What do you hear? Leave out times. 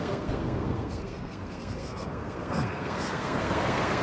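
Sea surf washing and breaking over shore rocks, with a man giving a few short strained grunts, falling in pitch, as he fights a fish on the rod.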